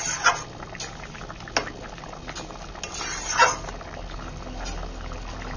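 Thick curry of taro, potatoes and prawns bubbling as it simmers in a metal kadai, with a spatula stirring and clicking against the pan a few times. Two louder stretches of bubbling and stirring come near the start and about three seconds in.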